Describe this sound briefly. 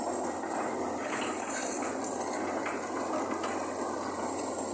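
Komatsu PC200 hydraulic excavator travelling on its steel crawler tracks: the diesel engine runs under load while the tracks clank and rattle, with a few louder knocks. A thin high whine drifts up and down in pitch throughout.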